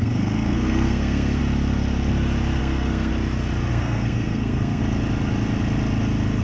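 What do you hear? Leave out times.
Off-road vehicle engine driving a muddy trail, its pitch rising and falling with the throttle.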